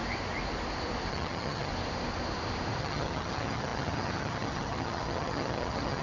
埔里鎮桃米里, Nantou County, Taiwan - Bird calls
Bird calls, Frog chirping, Brook
Zoom H2n MS+ XY